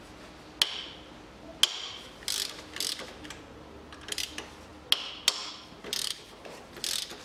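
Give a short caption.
Hand ratchet with a 14 mm socket clicking in quick runs of strokes with short pauses, undoing the engine-mount nuts.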